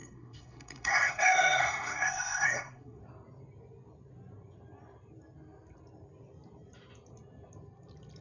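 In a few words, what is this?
pouring water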